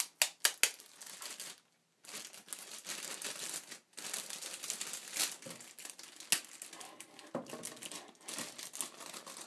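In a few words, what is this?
plastic bag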